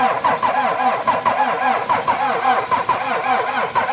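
Starter motor cranking a Toyota Mark II's turbodiesel in a -35 °C cold start, rising and falling in an even rhythm several times a second as each cylinder comes up on compression. The engine has not yet caught.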